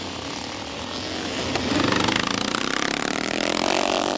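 Vintage motocross motorcycle riding past on a dirt track, its engine revving up and down as the rider works the throttle, loudest about two seconds in.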